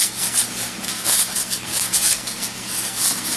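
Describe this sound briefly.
Small fabric pillowcase rustling and scraping softly in irregular brief scratches as fingers and closed scissor tips work it right side out, over a faint steady hum.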